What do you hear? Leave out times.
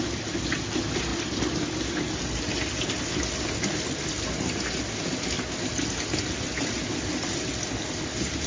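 Steady rain with water pouring and splashing.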